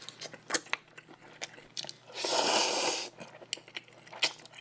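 Close-up eating sounds: wet chewing and small mouth clicks, with a loud slurp of cold jjolmyeon noodles being sucked in about two and a half seconds in.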